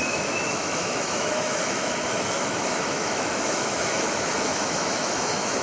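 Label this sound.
hovercraft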